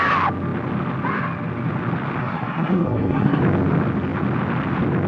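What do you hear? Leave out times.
A woman screaming.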